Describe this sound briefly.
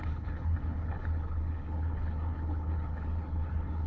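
Car driving steadily, heard from inside the cabin: a constant low drone of engine and tyres on the road, with a few short knocks from bumps in the surface.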